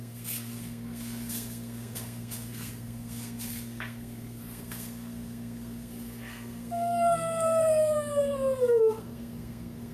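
A two-month-old baby's single long whine, about two seconds long, falling in pitch and growing louder as it ends. Under it a steady low hum, with a few soft knocks and rustles in the first half.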